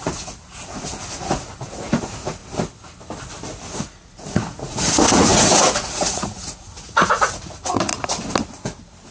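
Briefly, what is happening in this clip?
A dog and a rooster scuffling on a leather couch: irregular bursts of rustling and scrabbling, several loud ones with quieter gaps between.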